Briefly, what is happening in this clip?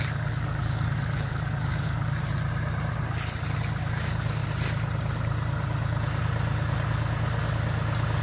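Diesel tractor engine running steadily while it powers a tractor-mounted orchard sprayer.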